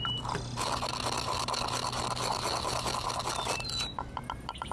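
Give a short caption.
Bamboo pestle pounding and grinding brown sugar cubes in a bamboo mortar, with runs of sharp wooden knocks and grinding.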